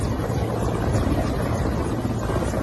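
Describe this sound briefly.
Military transport helicopter hovering low overhead, its rotor and turbine engines making a loud, rapid chop.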